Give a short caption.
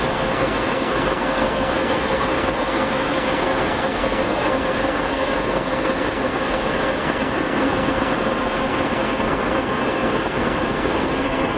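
Two-section 2TE25KM diesel locomotive running past at close range with its tank-car train.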